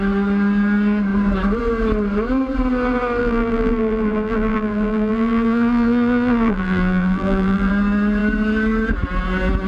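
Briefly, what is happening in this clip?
Engine of a 50cc race motorcycle heard from on board. It runs hard at high revs with a steady, high-pitched note, which dips briefly and recovers several times.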